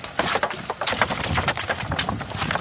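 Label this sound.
fish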